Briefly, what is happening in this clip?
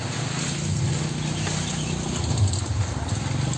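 Machete chopping green fodder grass stalks in a concrete feed trough.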